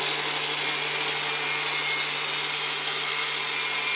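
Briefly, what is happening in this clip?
Angle grinder with an abrasive cut-off disc running steadily under load, cutting through steel plate to form sprocket teeth.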